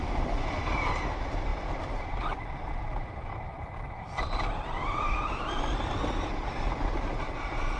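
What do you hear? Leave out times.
Radio-controlled car driving over rough dry grass, heard from on board: its motor and drivetrain whine rising and falling in pitch with the throttle over a steady rush and rumble from the chassis. A few sharp knocks come from bumps along the way.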